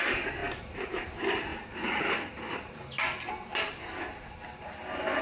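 Stainless steel dog bowl pushed across a concrete floor by a pug's face, scraping and rattling, with two sharp clanks about half a second apart roughly halfway through.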